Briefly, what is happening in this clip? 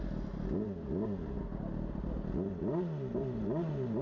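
Honda CBR600 sport bike's inline-four engine running and revved in about eight quick throttle blips, the pitch rising and falling with each one.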